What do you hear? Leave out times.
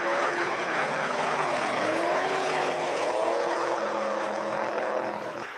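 Corvette V8 engines running hard on a race circuit as the cars pass, revving up and down through the gears.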